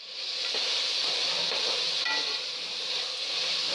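Mutton pieces and onions sizzling in hot oil in a pressure cooker pot, stirred with a steel spoon. The sizzle swells about half a second in, and the spoon clinks and scrapes against the pot a few times.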